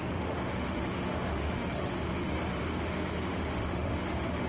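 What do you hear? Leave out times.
Steady running noise of the BART Oakland Airport Connector people-mover car in motion, heard from inside the car: an even rumble of its rubber tyres on the guideway with a steady low hum.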